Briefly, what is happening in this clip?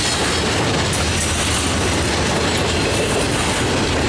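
Double-stack container well cars of a Norfolk Southern intermodal freight train rolling past at close range: a steady loud rumble of steel wheels on rail, with high-pitched wheel squeals coming and going several times.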